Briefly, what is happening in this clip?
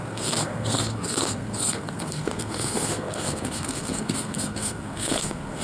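Stiff paintbrush stroking and dabbing matte medium over a thin paper napkin, giving faint, irregular scratchy brush strokes with a little paper crinkling, in clusters.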